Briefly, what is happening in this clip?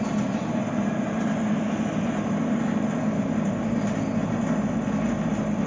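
Aquaguard Aura RO water purifier running: its booster pump hums steadily as it purifies.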